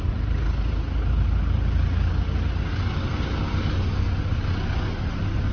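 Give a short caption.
Wind buffeting the phone's microphone: a steady, loud low rumble.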